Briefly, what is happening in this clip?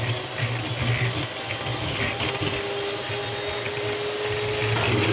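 Ufesa electric hand mixer running steadily, its beaters whipping cold cream in a glass bowl.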